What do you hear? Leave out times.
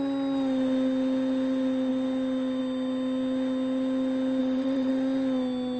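Electric motor and propeller of a HobbyKing Bix3 RC plane, heard from a camera mounted under its nose.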